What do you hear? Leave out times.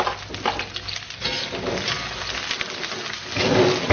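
Sliced green chillies, shallots and garlic sizzling in oil in an aluminium wok, stir-fried with a spatula that scrapes and knocks against the pan.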